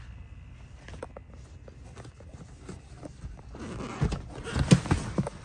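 Soft rustling and small clicks of handling against leather car seats, building to a louder cluster of rubs and knocks about three and a half to five seconds in.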